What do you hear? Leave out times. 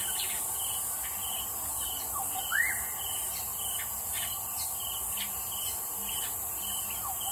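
Outdoor bush ambience.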